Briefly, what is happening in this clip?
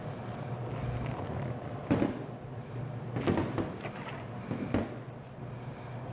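Plastic cling film crinkling and rustling as dough wrapped in it is pressed and rolled on a stainless steel counter.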